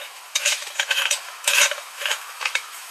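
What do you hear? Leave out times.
Irregular sharp clicks and light clatter of small hard objects being handled.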